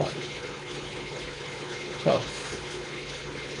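A steady low hum with hiss, holding several constant tones, beneath two brief spoken words.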